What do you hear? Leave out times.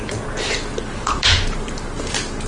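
Shell of large grilled red shrimp cracking as it is bitten and pulled apart by hand, with chewing: scattered sharp clicks and crackles.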